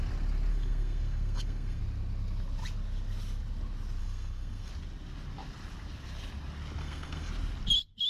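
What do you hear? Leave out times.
Wind buffeting the camera microphone: a steady low rumble.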